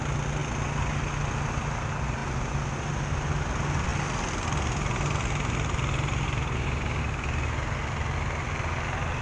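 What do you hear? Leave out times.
Small vehicle engine running steadily while driving along a dirt track, a low rumble with rough ground noise.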